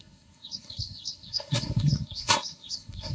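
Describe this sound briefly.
A large wooden paddle-shaped beater striking wet, grassy soil: several sharp thuds at uneven gaps.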